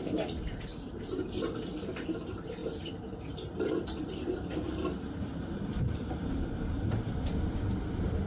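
Water running and splashing in a bathroom sink, with irregular small drips and clicks, and a soft knock about six seconds in.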